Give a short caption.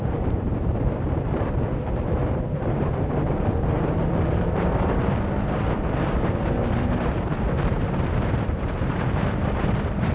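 Caterham Seven Supersport's Ford Sigma four-cylinder engine running hard in a race, its revs rising and falling with the throttle and gear changes, with wind buffeting the microphone in the open cockpit.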